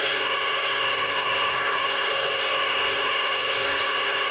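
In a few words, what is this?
air tool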